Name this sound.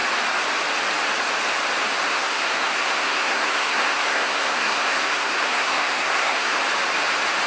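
rain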